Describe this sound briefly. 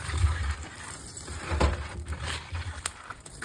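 Hot embers being raked out of a clay bread oven with a long wooden pole: continuous scraping and crackling of coals tumbling onto the ground, with a recurring low rumble.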